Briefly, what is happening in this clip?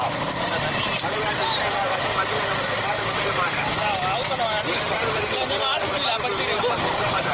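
A pack of motorcycle engines running steadily close behind racing bullock carts, with people's voices heard over them throughout.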